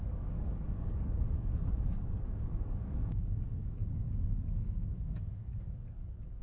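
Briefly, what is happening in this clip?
A car driving.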